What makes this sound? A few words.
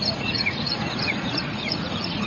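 chirping animal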